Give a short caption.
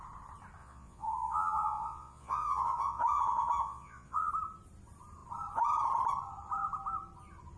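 Zebra dove (perkutut) singing in its cage: repeated cooing phrases of several quick notes, with short pauses between phrases.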